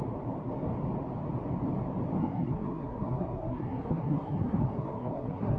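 Kyoto Municipal Subway 50 series train running through a tunnel, heard from inside the car: a steady low rumble of wheels on rails and running gear, with no motor whine rising or falling.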